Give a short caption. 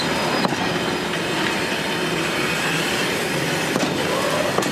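Freight train wagons rolling slowly past under braking: steel wheels grinding and squealing on the rail, with scattered clanks and clicks over the track.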